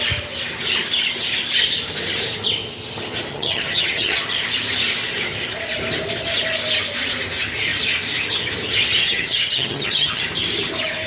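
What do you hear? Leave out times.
A flock of budgerigars chattering continuously, a dense mass of overlapping chirps and warbles.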